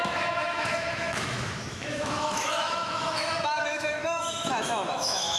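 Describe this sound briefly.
Basketball game play in a large gym hall: the ball bouncing on the court amid players' shouts and calls.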